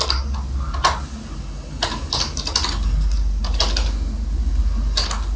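Computer keyboard keys pressed one at a time in scattered, unhurried clicks while a short Linux terminal command is typed, over a low steady hum.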